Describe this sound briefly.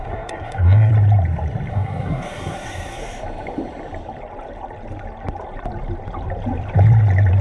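Scuba diver breathing through a regulator underwater.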